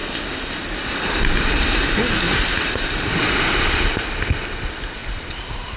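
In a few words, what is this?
surf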